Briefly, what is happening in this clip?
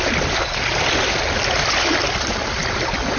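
Sea waves washing against a rocky shore.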